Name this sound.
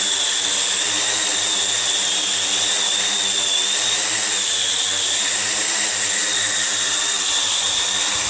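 drone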